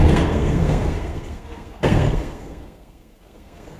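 Low hum from the two locked-together 3 lb combat robots' motors fading over the first second or two. A sudden knock about two seconds in then dies away to near quiet.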